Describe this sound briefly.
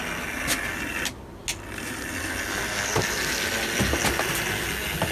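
Liliput 2095 H0e model diesel locomotive running along the track on its repaired connecting rods: a steady whir of the small motor and gear drive with scattered light clicks.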